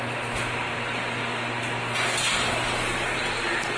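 Thyssenkrupp Signa4 elevator car doors sliding open, a brief rush of sound peaking about two and a half seconds in, over a steady low hum.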